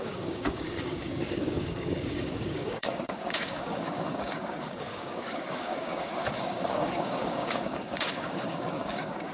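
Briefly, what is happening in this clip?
Skateboard wheels rolling on asphalt, a steady gritty rumble broken by several sharp clacks of the board.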